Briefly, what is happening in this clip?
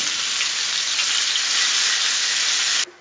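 Salmon fillets frying in oil in a nonstick pan: a loud, steady sizzle from fish seared all the way through.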